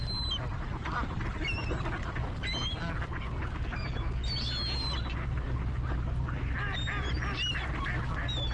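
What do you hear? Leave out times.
A crowded flock of Canada geese and mallards calling, honks and quacks coming in scattered clusters, with a steady low rumble underneath.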